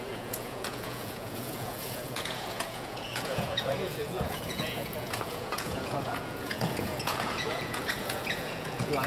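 Indoor badminton hall ambience between rallies: a steady murmur of indistinct voices with scattered sharp clicks, and a short rising squeak right at the start.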